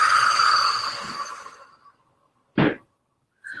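A woman's long audible exhale, a breathy rush that fades out over about two seconds, then a brief sharp sound about three seconds in.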